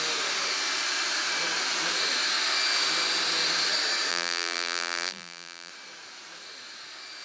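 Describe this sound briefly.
Upright vacuum cleaner running with a loud, steady high whine.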